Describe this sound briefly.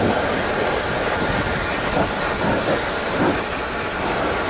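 Pressure washer jet spraying water against a tractor's rear hitch linkage: a steady, loud hiss of high-pressure spray.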